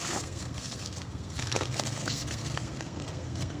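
Rustling and handling noise with a few sharp clicks as things are picked up close to the microphone, over a steady low background hum.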